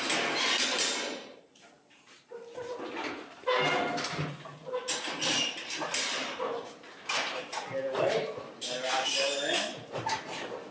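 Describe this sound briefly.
Sheep being worked through a pen into a wooden handling chute: scattered bleating-like calls mixed with repeated clattering and knocking of hooves, gates and panels.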